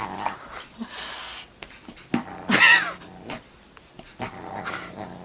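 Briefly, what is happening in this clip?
Dog growling steadily while play-fighting with a cat, broken by a few short, louder, higher cries.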